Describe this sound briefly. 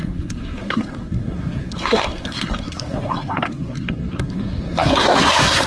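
Water splashing beside a boat as a redfish is held in the water and released.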